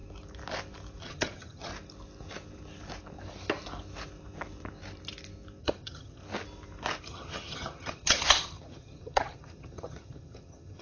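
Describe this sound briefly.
Close-miked eating sounds: a person chewing mouthfuls of roti and curry eaten by hand.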